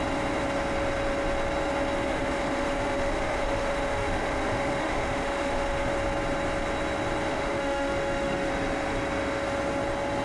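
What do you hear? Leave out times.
Diesel engine and hydraulics of a MAN Kat bridge-laying truck running steadily, with a constant whine over the engine hum.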